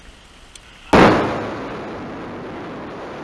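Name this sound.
wind noise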